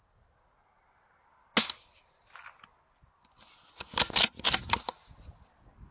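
A CZ455 .22LR rifle fires one CCI 40-grain subsonic round: a single sharp, short crack about one and a half seconds in. A couple of seconds later comes a quick run of sharp metallic clicks, the bolt being worked to eject the case and chamber the next round.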